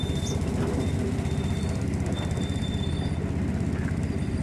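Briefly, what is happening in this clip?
Ride-on miniature railway train running along its track: a steady rumble from the locomotive and the cars' wheels on the rails, swelling louder a few times along the way.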